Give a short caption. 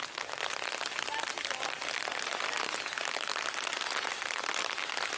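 Raindrops tapping on an umbrella close to the microphone: a dense, irregular patter of small crackling ticks.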